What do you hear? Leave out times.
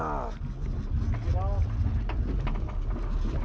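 Steady low rumble of wind on the microphone and sea noise around a small offshore fishing boat, with a few brief wavering voice sounds.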